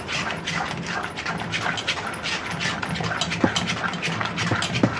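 A spoon beating thick cream (malai) by hand in a steel bowl in quick, even strokes, about four or five a second: cream being churned into butter.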